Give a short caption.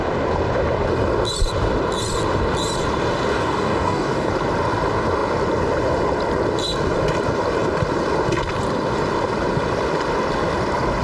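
Small rocky stream rushing over cascades close by: a loud, steady roar of water.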